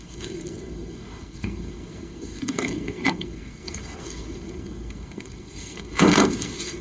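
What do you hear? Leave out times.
Small plastic toys and containers handled by hand: scattered sharp plastic clicks and taps with soft rustling between.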